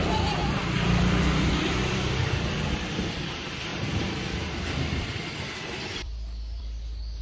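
Loud, fluctuating outdoor rumble and noise that cuts off abruptly about two-thirds of the way through, giving way to a quieter, steady low hum.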